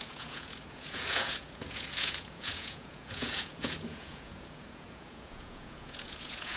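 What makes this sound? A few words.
plastic wrap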